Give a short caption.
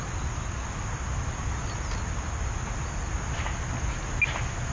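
Low, steady wind rumble on the microphone.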